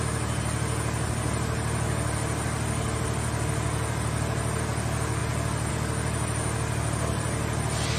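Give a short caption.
Vehicle shell baler's hydraulic power unit running steadily with a constant low hum while its grapple works.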